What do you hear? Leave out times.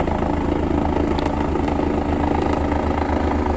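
A helicopter approaching and coming in to land, its rotors and engine running continuously and growing gradually louder as it descends to a hover just above the ground.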